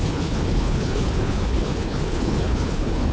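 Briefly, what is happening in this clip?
Ocean surf washing onto a beach: a continuous rushing noise that swells and ebbs.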